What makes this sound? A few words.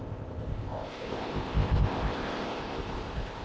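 ocean waves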